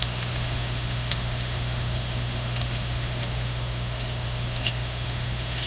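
Egg rolls frying in hot oil in a pan: a steady sizzle with scattered sharp pops and crackles, a quick cluster near the end the loudest, over a low steady hum.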